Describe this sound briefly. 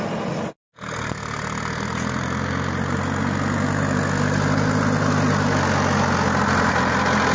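Diesel engines running.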